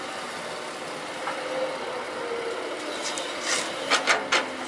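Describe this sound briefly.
Heavy construction vehicles' diesel engines running steadily, the pitch swelling up and back down a couple of times. There are sharp metallic clanks now and then.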